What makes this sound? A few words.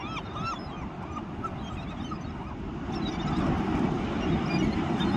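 gull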